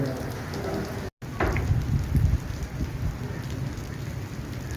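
Steady rain falling on a wet concrete platform, a hiss full of fine drop ticks, with faint voices in the first second. The sound drops out briefly about a second in; a short falling tone and a few low thumps follow.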